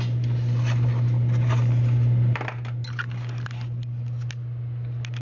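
A metal fork clicking and scraping against a plastic meal-prep tray during eating, in scattered sharp clicks. Under it runs a steady low hum, the loudest sound, which drops a little about halfway through.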